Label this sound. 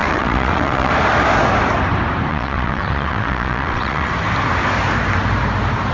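traffic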